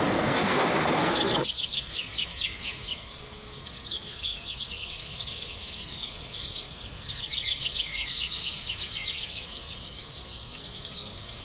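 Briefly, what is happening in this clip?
Birds singing in rapid, repeated trills.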